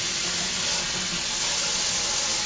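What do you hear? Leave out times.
A metal spoon clinks quickly against a coffee cup about a dozen times as coffee is stirred.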